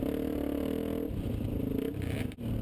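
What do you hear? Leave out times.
Dirt bike engine running hard along a trail, its revs rising and falling with the throttle.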